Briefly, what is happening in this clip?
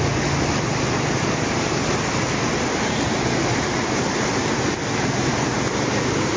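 Steady rushing noise of a shallow river's rapids running over rocks.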